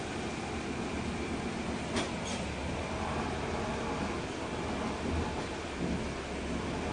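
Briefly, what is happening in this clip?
Interior of a 2012 NABI 40-SFW transit bus under way, heard from the rear seats: the rear-mounted Cummins ISL9 diesel runs steadily under road noise.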